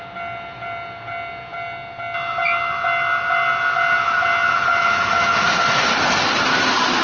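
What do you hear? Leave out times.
Hankyu Series 9300 electric train running past a Japanese level crossing while the crossing bell rings.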